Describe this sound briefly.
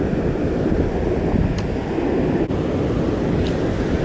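Ocean surf breaking and washing up a sandy beach in a steady, even rush, with some wind on the microphone.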